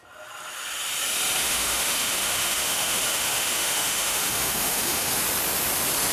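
Power grinder switched on with a click, its motor winding up to speed over a second or so and then running steadily, ready to chamfer the sharp-cornered striking end of a farrier's steel pritchel.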